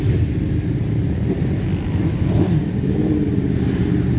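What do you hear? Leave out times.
Many motorcycle engines of mixed types running together in a loud, steady rumble as a dense column of bikes rides slowly past, with individual bikes revving up and down now and then.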